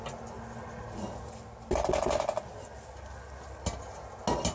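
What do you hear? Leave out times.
A spatula scraping thick soap paste out of a pot, with scattered knocks and scrapes against the pot and bowl rims. The clatter comes in short clusters.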